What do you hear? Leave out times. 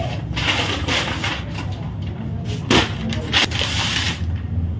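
Newspaper rustling as it is unfolded.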